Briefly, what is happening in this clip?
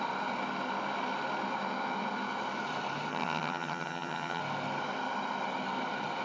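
Model steam plant with a gas-fired boiler running: a steady rushing sound with a held pitch.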